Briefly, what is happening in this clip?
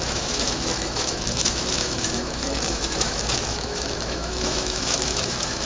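Food sizzling and crackling on a hot griddle.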